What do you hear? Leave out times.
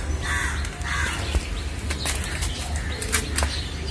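Garden birds chirping, with crows cawing in short runs of repeated calls several times, over a steady low hum.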